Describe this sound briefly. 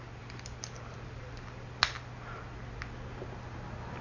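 Sparse small clicks and taps of hand tools on metal differential parts while the outdrive retaining screw is tightened.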